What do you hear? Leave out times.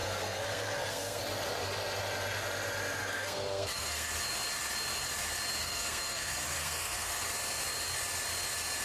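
A small belt grinder runs steadily as a wooden hammer handle is pressed against its sanding belt.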